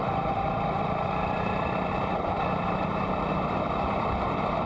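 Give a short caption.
Jr Honda quarter midget's single-cylinder Honda engine running hard at race speed, heard from onboard: a steady high drone whose pitch sags and climbs again as the car goes through the turns.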